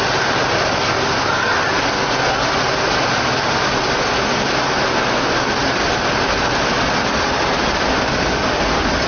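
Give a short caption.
Boston Red Line subway train approaching through the tunnel and rolling into the platform: a loud, steady rumble of steel wheels on the rails.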